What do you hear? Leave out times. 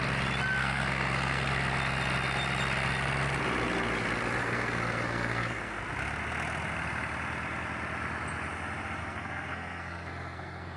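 Diesel farm tractor engine running hard under a heavy load while pulling a loaded sugarcane trolley.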